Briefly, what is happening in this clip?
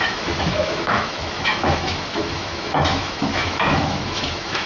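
Scattered knocks and clicks of puppies' paws and claws on a low wooden slatted bridge and floor.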